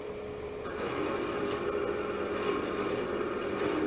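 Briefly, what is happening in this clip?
Metal lathe running at low speed with a steady hum while a turning tool shaves down a layered leather cue tip, giving a dry rasping scrape.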